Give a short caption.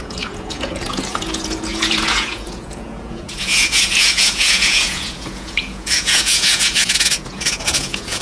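Green abrasive scouring pad scrubbing a wet, rusty metal coffee-grinder part in bursts of quick back-and-forth strokes, with short pauses between them.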